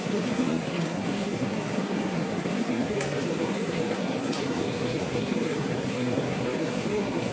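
Steady rushing room noise with a low hum, the sound of restaurant ventilation, with two faint clicks near the middle.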